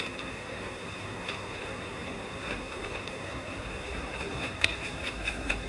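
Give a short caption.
3D-printed plastic nut being turned by hand on a matching printed threaded bolt, its threads giving light clicks.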